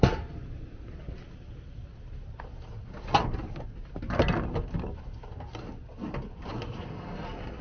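Handling clatter as a plastic sign panel and metal parts are pulled out of a furnace's filter slot: scattered knocks and scrapes, the sharpest about a third of a second in, near three and a half seconds and around four and a half seconds.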